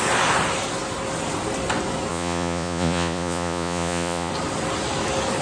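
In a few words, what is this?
vacuum cleaner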